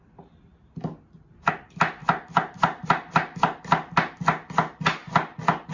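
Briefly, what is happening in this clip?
Chef's knife chopping carrots on a wooden cutting board. A few scattered strokes come first.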